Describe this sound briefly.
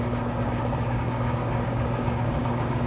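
Front-loading washing machine in its final spin cycle: the drum turning at a steady speed with an even motor hum that holds the same pitch throughout.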